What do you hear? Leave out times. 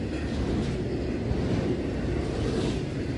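Train passing with a steady low rumble, its wheels clicking repeatedly over rail joints.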